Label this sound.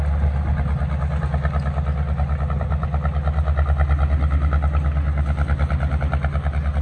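diesel engine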